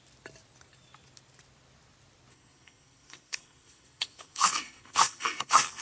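A knife scraping along a ferro rod in about six quick, harsh strokes, striking sparks into a tinder bundle to light it. A few light clicks and taps come before the strokes.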